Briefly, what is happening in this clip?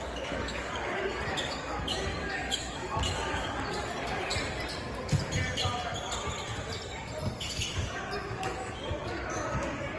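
Basketball game in a large gym: a ball bouncing on the hardwood court with scattered sharp knocks, under indistinct chatter from players and spectators, all echoing in the hall.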